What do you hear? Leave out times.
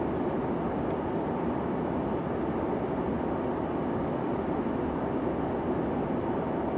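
Jet airliner cabin noise: a steady, even rush of engine and air noise, deep and without change.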